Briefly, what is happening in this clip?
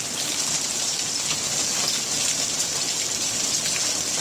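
Small hail pelting a concrete pool deck, a patio mat and pool water: a steady, dense patter of countless tiny impacts.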